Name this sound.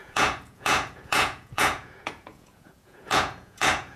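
hammer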